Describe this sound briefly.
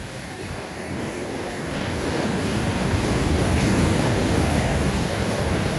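Ocean surf breaking and washing up the beach, with wind buffeting the microphone.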